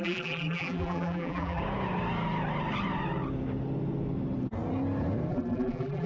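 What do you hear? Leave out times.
Drift car engine revving up and falling back again and again while the car slides. The tyres squeal in several stretches.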